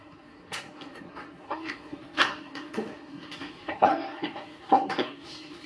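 Toilet fittings being handled and fitted at the back of a ceramic toilet bowl: an irregular run of sharp clicks, clinks and knocks of hard parts, loudest around the middle.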